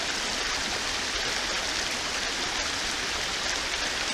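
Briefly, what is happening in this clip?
Heavy rain pouring down: a steady, even hiss with no letup.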